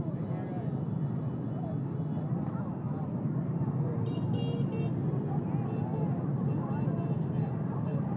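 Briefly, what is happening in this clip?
Dense motorbike traffic jammed in a street crowd: a steady din of many voices and scooter engines.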